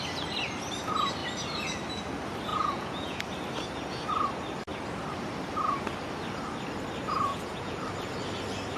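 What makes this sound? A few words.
bird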